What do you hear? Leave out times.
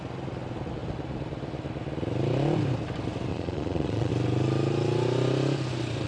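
2005 Kawasaki Ninja 250's parallel-twin engine revving up and easing off again and again at low speed as the bike rides curves.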